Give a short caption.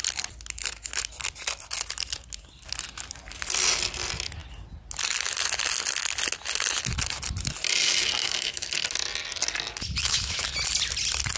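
Crinkling and tearing of plastic and foil candy wrappers as packets are opened and emptied, with candy pieces clicking into a wooden tray and a few dull thumps from handling.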